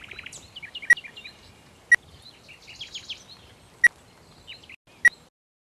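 Four sharp key presses on a Samsung keypad mobile phone as a number is dialled, spaced unevenly a second or two apart. Birds chirp faintly in between.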